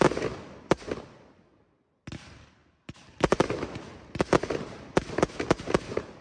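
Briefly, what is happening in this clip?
Aerial fireworks firing in rapid salvos, a dense run of launches and bursting shells.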